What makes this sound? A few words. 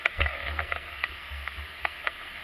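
underwater camera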